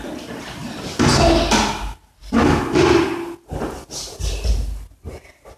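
Plastic bucket knocking and banging against a wooden floor: two loud bangs about two seconds apart, with smaller knocks after.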